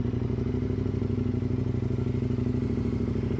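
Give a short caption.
KTM 1090 Adventure R's V-twin engine running steadily at low revs, with no rise or fall in pitch.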